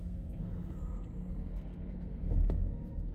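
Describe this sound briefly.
Steady low road and engine rumble inside a moving car's cabin.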